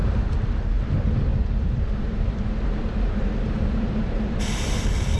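Steady low rumble of wind and rolling noise picked up by a camera riding on a bicycle. About four and a half seconds in, a loud hiss starts suddenly over the top of it.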